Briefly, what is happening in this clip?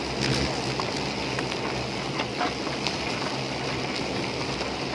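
Steady low buzzing drone of a swarm of June beetles (salagubang) flying, with a few light ticks and taps scattered through it.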